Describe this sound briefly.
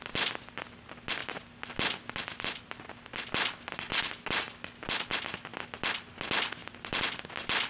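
Imperial Dragon Crackling Dragon crackle fountain burning: a soft hiss of sparks.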